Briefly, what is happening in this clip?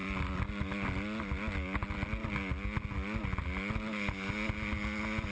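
Dirt bike engine running under load through snow. The revs hold steady for stretches and drop and pick back up several times as the rider works the throttle.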